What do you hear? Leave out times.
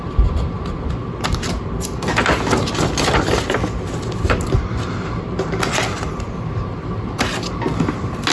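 Scissors snipping through a folded sheet of paper: a string of separate, irregular sharp snips.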